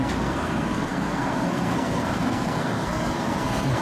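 Freedom carpet-cleaning machine running steadily, a constant machine drone with a faint high whine.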